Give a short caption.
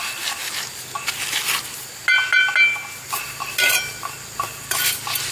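Irregular clinks and knocks of hard objects, some with a short metallic ring.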